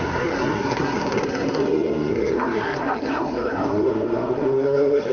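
A motor vehicle engine running close by, its pitch slowly rising and falling, with voices in the background.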